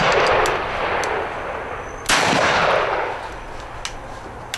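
Shotgun fired with its muzzle pressed into a pillow. The tail of one shot fades at the start, and a second sharp report comes about two seconds in, echoing and dying away over a second or so. A few short clicks follow near the end.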